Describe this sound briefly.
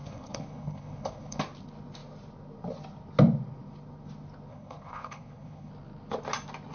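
Small clicks and knocks of kitchen items being handled on a counter.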